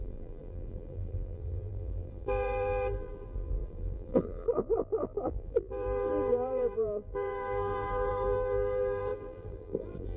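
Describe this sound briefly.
Car horn honking repeatedly: a short toot.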